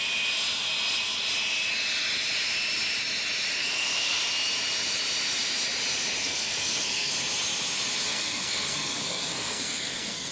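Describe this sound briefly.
Douglas A-4C Skyhawk's Wright J65 turbojet running, a loud steady high-pitched whine over a roar.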